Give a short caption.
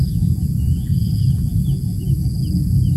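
Outdoor ambience in undergrowth: a steady low rumble under regular, rapid high chirping.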